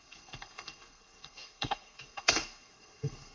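Typing on a computer keyboard: a quick run of separate keystrokes, with one louder stroke a little past halfway.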